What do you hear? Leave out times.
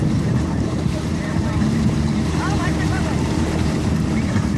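Steady drone of motorboat engines underway, the small Mercury 15 hp outboard on the Lund running at speed close alongside together with the camera boat's own engine, over the rush of water and wind.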